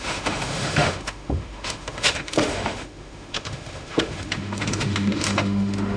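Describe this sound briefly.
Hands rummaging through cupboard shelves and moving things about: rustling with a string of clicks and knocks.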